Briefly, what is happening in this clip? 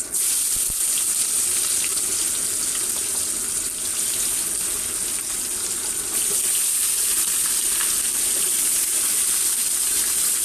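Marinated duck meat tipped into hot oil and whole spices in a kadai.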